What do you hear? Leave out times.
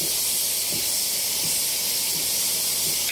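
A large pot of mutton korma cooking over a high flame: a loud, steady hiss with soft, irregular low plops from the thick masala bubbling.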